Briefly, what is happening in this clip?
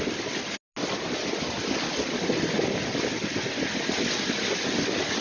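Swollen, flooding river rushing past in a steady loud roar of water.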